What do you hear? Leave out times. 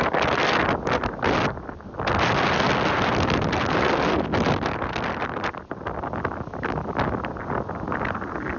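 Strong, gusty squall wind from a hurricane's outer band buffeting the phone's microphone, with breaking surf underneath.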